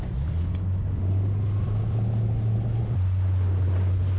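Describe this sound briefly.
Small boat's outboard motor running under way with a steady low drone, over the rush of water along the hull and wind buffeting the microphone.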